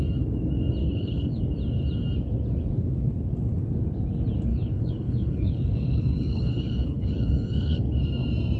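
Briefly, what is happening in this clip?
An eagle calling in a long run of short, repeated high-pitched notes.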